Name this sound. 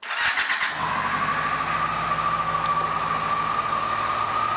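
motorcycle engine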